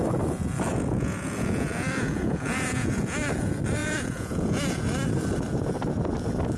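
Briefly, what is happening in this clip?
HPI Savage XL radio-controlled monster truck's engine revving up and down several times, its pitch rising and falling, as the truck pulls away.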